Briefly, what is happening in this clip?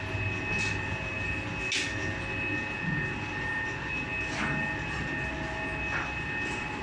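Fresh noodle production machinery running: a steady low hum with a constant high whine from its motors and drives, and a few sharp clicks and knocks along the way.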